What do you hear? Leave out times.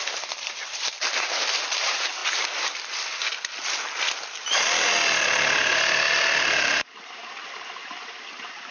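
A run of sharp crackles and clicks.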